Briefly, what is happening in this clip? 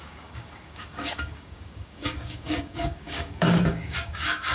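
Fingers rubbing and scraping loosened burnt-on carbon off a metal baking tray in a series of short scrapes; the crust, softened by ammonia, comes away without scrubbing.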